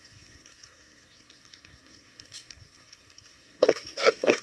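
Metal spatula scraping and stirring in an aluminium pot of frying river snails: a quick run of scrapes, about four a second, starts near the end after a mostly quiet stretch.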